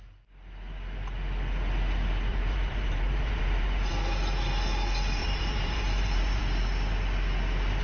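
Steady, loud low rumble of an airliner's cabin noise in cruise, heard inside the aircraft lavatory. It dips out briefly about half a second in, then carries on unchanged.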